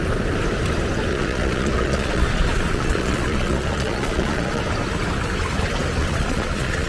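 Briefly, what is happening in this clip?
Shallow rainwater runoff trickling over stones and mud in a small channel: a quiet, steady flow.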